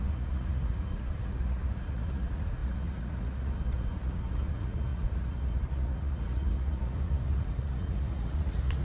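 Steady low rumble of city background noise, with a brief click near the end.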